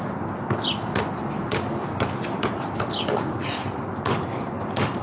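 Basketball bouncing on pavement, dribbled in a run of sharp bounces about two a second, the two loudest bounces coming near the end.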